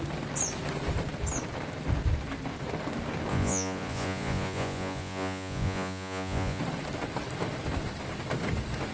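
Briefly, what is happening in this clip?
Steady rain falling on the ground and water.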